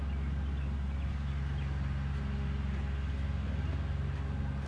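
Steady low hum at several fixed pitches, unchanging in level.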